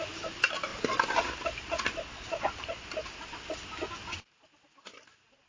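Domestic hens clucking in a steady series of short, repeated calls, with a few clinks and scrapes of a steel ladle against steel pots as chicken pieces are spooned in. The sound drops away abruptly about four and a half seconds in, leaving only faint sounds.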